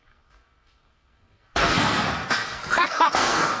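Handgun shots on an outdoor range: three loud shots in quick succession starting a little under halfway in, each with a short echoing tail.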